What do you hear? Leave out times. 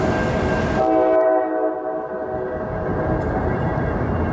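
CSX diesel freight locomotive's air horn sounding a series of long and short blasts, about seven in all, over the steady rumble of the train on street-running track.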